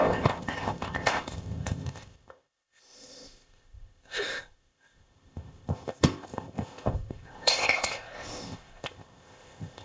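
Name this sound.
breaking glass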